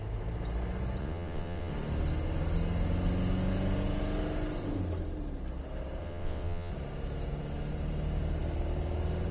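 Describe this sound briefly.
Land Rover Defender 90's performance-tuned 2.5-litre turbo diesel with a three-inch straight-through stainless exhaust, pulling away and accelerating through the gears.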